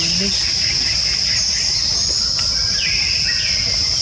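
Steady high-pitched drone of insects in the forest, with scattered short bird chirps and whistles over it.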